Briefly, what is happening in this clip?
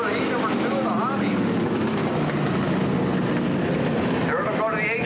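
Engines of several hobby stock race cars running at speed around a dirt oval, a steady mechanical noise.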